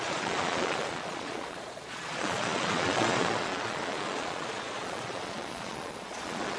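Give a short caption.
Small waves breaking and washing onto a sandy shore.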